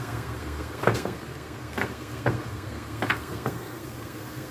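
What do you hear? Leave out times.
Kitchen knife slicing chayote on a wooden chopping board.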